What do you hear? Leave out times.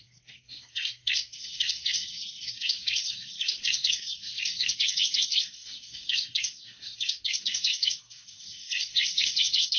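Bar-winged prinia (ciblek) singing.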